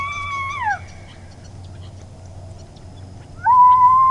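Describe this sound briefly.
Coyote vocalizations.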